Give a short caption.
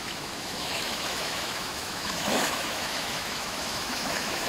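Small waves lapping gently at a sandy shoreline: a steady wash of water with a few soft swells.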